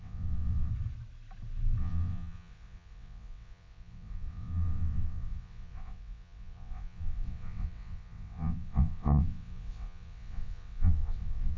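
Sailboat under sail: a low rumble of wind and water along the hull that swells and eases every few seconds, with a few sharp knocks late on.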